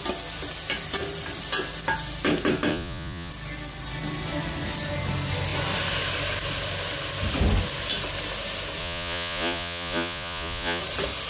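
Onion and garlic sizzling in oil in a stainless steel pot, with a metal spatula scraping and clicking against the pot. About five and a half seconds in, raw pork goes in and the sizzle grows louder, with a low thump a couple of seconds later, followed by more spatula clicks as it is stirred.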